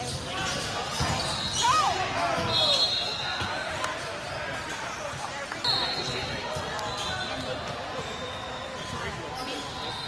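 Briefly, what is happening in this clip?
Indoor volleyball play in a large echoing gym: the ball being struck and bouncing on the court.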